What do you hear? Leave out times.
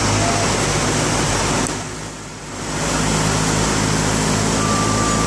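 Steady, loud outdoor rush of street traffic and engine hum below a high-rise, with low engine notes rising and falling.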